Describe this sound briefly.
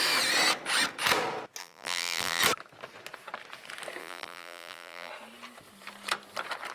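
A power drill-driver driving screws to fasten metal J-channel trim, in four runs.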